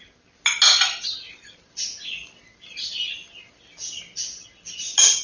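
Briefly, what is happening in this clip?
A fork clinking and scraping on a plate while eating.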